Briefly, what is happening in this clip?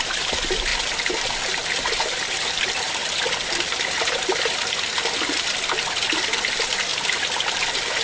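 Small forest stream trickling and splashing over a low cascade into a shallow pool, a steady water sound with small drips and plinks standing out.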